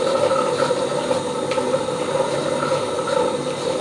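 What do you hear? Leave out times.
Three-blade cartridge razor scraping through long stubble on a scalp in short, faint strokes, over a steady hum and hiss.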